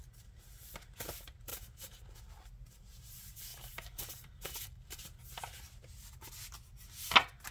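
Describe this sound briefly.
A deck of oracle message cards being shuffled by hand: faint, irregular flicking and rustling of cards.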